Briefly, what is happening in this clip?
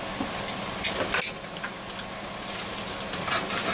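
Small metal parts of a transistor radio's chassis and FM module clicking and clinking against each other and the case as the module is worked loose and lifted out. The clicks are scattered.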